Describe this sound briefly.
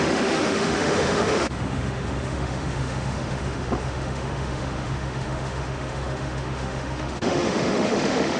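Narrow-gauge diesel train of the Ferrovie Appulo Lucane running on its 950 mm track: a steady rumble of wheels on rail with a faint whine that slides up and down in pitch. The sound changes suddenly several times.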